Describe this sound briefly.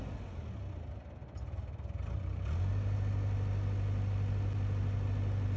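Case 580K backhoe's four-cylinder diesel engine running.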